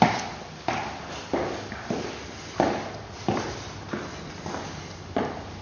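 Footsteps indoors: a person walking at an even pace, about nine steps at roughly one and a half a second, each a sharp knock.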